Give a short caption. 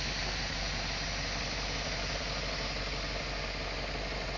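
1979 Mercedes-Benz 450SL's 4.5-litre V8 idling steadily, heard up close with the hood open.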